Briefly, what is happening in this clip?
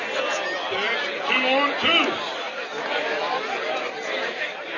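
Several people chatting in the background.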